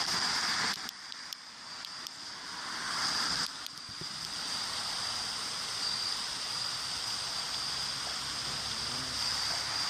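Steady outdoor background noise with a continuous high whine, broken by a handful of sharp clicks and knocks between about a half and four seconds in, from the camera being handled and shifted at the eyepiece.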